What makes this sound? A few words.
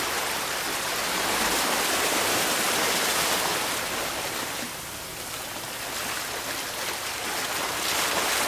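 ocean waves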